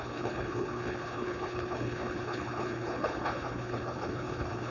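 Steady low mechanical hum of the workshop's background, with a couple of faint knocks from handling a wooden trim board a little over three seconds in.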